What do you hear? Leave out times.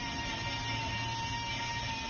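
Handheld power saw cutting through the Impala's old steel exhaust pipe: a loud, continuous cut with a steady whine that wavers slightly.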